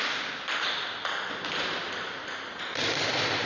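Plastic table tennis ball being hit and bouncing: a run of sharp, high clicks at irregular intervals, the loudest about two and a half seconds in.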